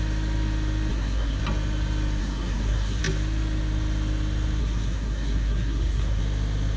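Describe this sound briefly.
The diesel engine of a Cat 304 mini excavator running steadily.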